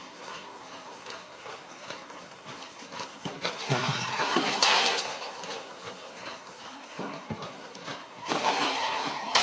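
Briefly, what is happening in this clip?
A four-legged, hydraulically driven Boston Dynamics robot walking on a concrete floor: its feet knock and scrape in a loose rhythm over a steady mechanical hiss, with a few louder clatters.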